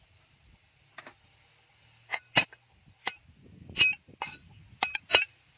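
Cleaver blade knocking on a wooden chopping board while cutting garlic cloves: irregular sharp knocks, some with a brief metallic ring, and a duller, longer crunch about three and a half seconds in.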